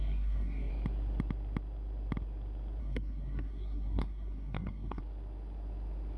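Newborn kittens nursing: two brief, faint high squeaks, about a second and three and a half seconds in, over a steady low hum, with irregular sharp clicks.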